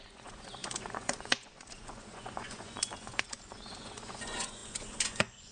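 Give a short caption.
Metal clinks and knocks of a skimmer against a pot of boiling beef tongues.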